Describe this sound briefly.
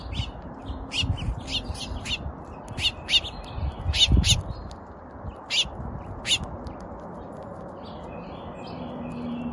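Small songbirds chirping and twittering.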